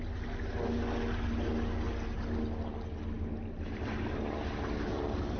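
Wind buffeting the microphone over small lake waves lapping at the shore, with a steady low hum underneath.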